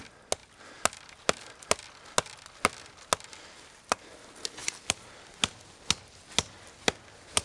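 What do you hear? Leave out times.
Fallkniven A2 survival knife chopping into a dead tree trunk.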